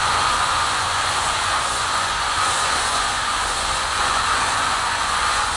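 Aerosol spray can hissing in one long, continuous spray.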